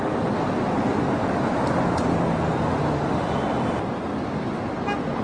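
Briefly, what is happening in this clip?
Steady road traffic noise of cars and vans driving past, fading in after a brief silence.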